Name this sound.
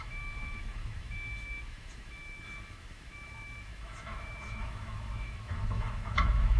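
reversing beeper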